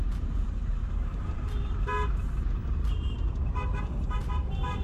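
Low, steady rumble of a vehicle on the road. A vehicle horn honks briefly about two seconds in, then gives a run of about four short beeps near the end.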